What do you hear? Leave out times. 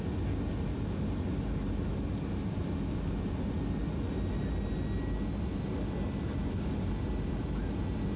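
Cabin noise of a Boeing 737-300 on final approach, heard from a window seat beside the wing: a steady roar of its CFM56-3 turbofan engine and airflow, with a thin high whine over it.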